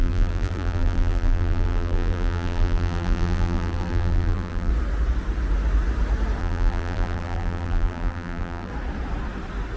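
City street traffic: motor vehicles running along the road with a steady low rumble, easing off slightly near the end.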